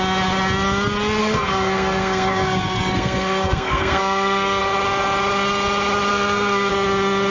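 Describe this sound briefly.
Yamaha TZ250 two-stroke twin racing engine on the track.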